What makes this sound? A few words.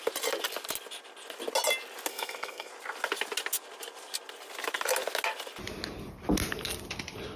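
cleaning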